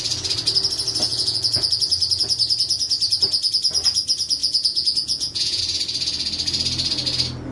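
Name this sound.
leafbird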